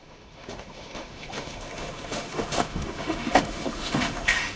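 Water splashing and trickling, faint at first and growing over the first two seconds, with irregular sharper splashes in the second half.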